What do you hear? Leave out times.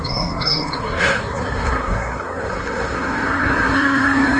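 Desert Aircraft DA-70 twin-cylinder gas engine of a 120-inch Turbo Bushmaster RC plane, fitted with a canister muffler, running steadily in flight.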